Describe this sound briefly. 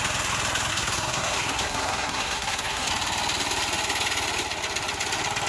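Engine of a home-rebuilt rice harvester running steadily.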